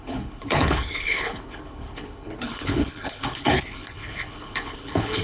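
Metal spoon stirring sugar and water with lemon slices in a stainless steel pot, clinking and scraping against the pot's bottom and sides to dissolve the sugar for syrup. A knock about half a second in, then a quick run of sharp clinks, with liquid swishing near the end.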